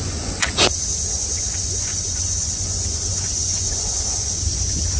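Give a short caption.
Steady high-pitched insect chorus, crickets most likely.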